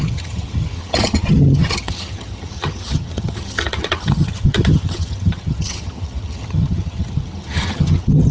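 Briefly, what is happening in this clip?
Footsteps and handling noise as a hive scale is set up: the chain and metal lifting stand clink and knock at irregular moments.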